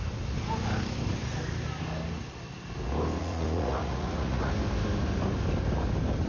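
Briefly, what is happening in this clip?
Motor scooter engine running under the rider on a town street, with wind and road noise and other scooters passing.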